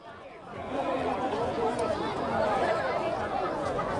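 Crowd of spectators chattering, many voices overlapping at once, swelling to full level about a second in.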